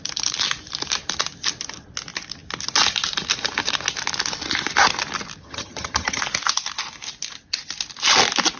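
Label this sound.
card pack wrapper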